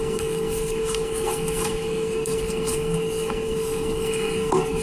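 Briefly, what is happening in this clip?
Hands pulling apart soft bread dough in a metal bowl: faint scattered taps and rubbing.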